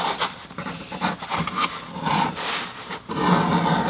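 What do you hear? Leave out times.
An edge beveler scraping short, irregular strokes along the edge of thick vegetable-tanned leather.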